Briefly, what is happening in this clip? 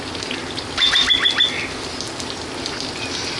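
Wild birds singing and calling.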